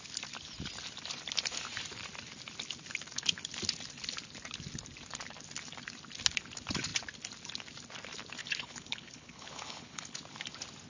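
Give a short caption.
Catfish flopping on wet mud, making irregular wet slaps and splashes over a trickle of water.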